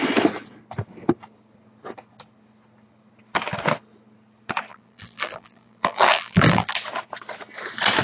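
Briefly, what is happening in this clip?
Plastic wrapping crinkling and tearing and cardboard scraping as a sealed box of Inception football cards is opened by hand.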